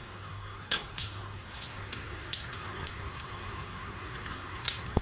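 Tempering spices, mustard seeds among them, spluttering in hot oil in a steel kadai: irregular sharp pops and crackles from about half a second in, several a second at times, over a low steady hum.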